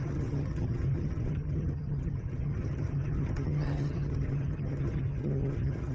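Wind buffeting a head-mounted action camera's microphone, a steady low rumble that flickers in level, during a ride on a Kugoo M4 electric scooter at about 30 km/h.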